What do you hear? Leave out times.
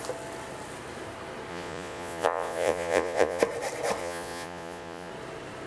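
A knife chopping fresh dill on a wooden cutting board.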